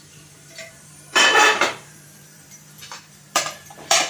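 A nonstick frying pan and a metal plate clattering together as the pan is turned over onto the plate: one loud clatter about one and a half seconds in, then two short sharp knocks near the end.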